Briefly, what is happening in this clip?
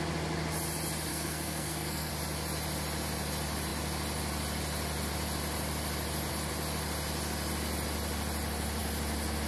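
Large sawmill log saw running steadily while sawing a trembesi (rain tree) log into slabs: a loud, even machine hum under a hiss.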